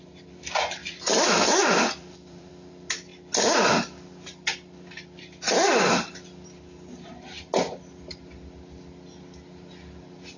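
Pneumatic wrench run in three short bursts, the first one longer, each a hissing whirr whose pitch falls as the tool spins down. A single sharp click follows, over a steady low hum.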